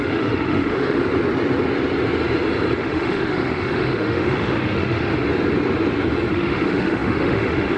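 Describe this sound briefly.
Electric-hauled container freight train passing on the rails.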